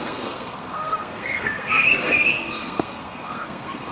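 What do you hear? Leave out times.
Birds chirping and singing, many short calls scattered over a steady outdoor background hiss.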